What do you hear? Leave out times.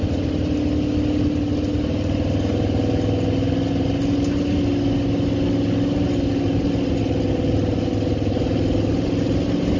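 Sand rail's engine running under load as it drives over dunes.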